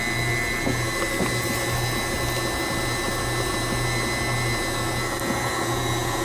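Electric stand mixer running steadily, beating cake batter in its steel bowl: a constant high whine over a low motor hum.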